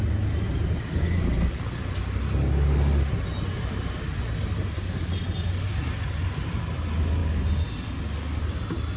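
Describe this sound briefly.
City road traffic heard from a moving scooter: a steady low rumble of engines and road noise.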